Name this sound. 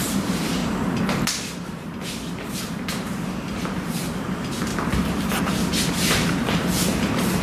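martial arts sparring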